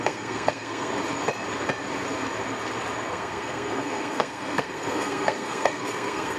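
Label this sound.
train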